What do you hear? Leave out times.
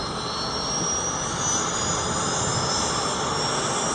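AgustaWestland AW139 helicopter starting up on the ground.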